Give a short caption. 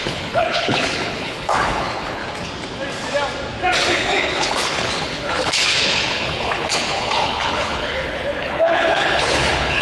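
Ball hockey play: plastic ball and sticks clacking on the dry arena floor and knocking against the boards, with players calling out, echoing in a large arena.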